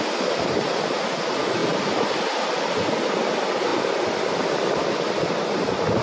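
Small ocean waves washing in over a shallow sandy beach, with surf breaking farther out: a steady wash of water noise with no single loud crash.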